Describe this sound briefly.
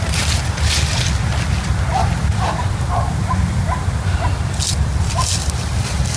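Footsteps through dry grass, a few scattered crunching steps over a low steady rumble.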